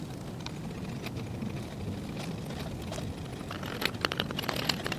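Mechanical tractor top link being spun shorter by hand: faint metallic clicks and light rattling as the threaded rod end turns in the barrel, coming more often in the second half.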